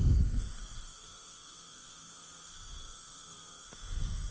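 Dental saliva ejector suction hissing steadily in the patient's mouth, with short low rumbles near the start and near the end.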